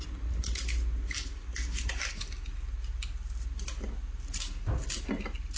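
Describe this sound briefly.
Kitchen knife cutting garlic cloves held in the hand: faint, irregular sharp clicks and snips as the blade cuts through, with pieces dropping into a ceramic dish, over a low steady hum.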